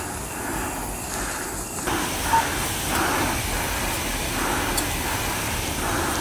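Steady rushing rumble of a wildfire burning through brush and trees. About two seconds in, a louder steady hiss joins as a fire hose sprays water onto the flames.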